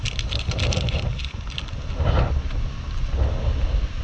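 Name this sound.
vehicle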